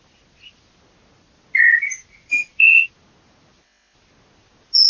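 A bird chirping in two short bursts of whistled notes, one about one and a half seconds in and another near the end.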